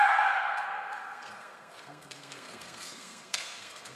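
A kendo fighter's drawn-out kiai shout, held on one pitch and fading away over the first second or so. About three and a half seconds in comes one sharp knock.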